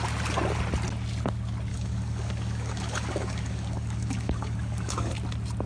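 Komodo dragon tearing at a dead sea turtle's carcass: wet tearing and a few sharp snaps, the loudest about one and four seconds in, over a steady low hum.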